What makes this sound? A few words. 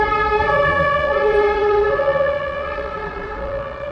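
siren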